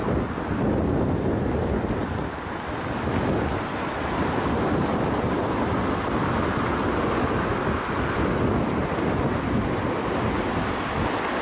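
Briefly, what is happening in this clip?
Steady road and traffic noise from a car moving in dense city traffic: tyre and engine noise of the surrounding cars blending into a continuous rush.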